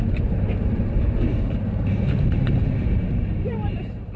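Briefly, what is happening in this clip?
Twin 200 hp outboard motors running on a moving fishing boat, a steady low drone mixed with wind and water noise.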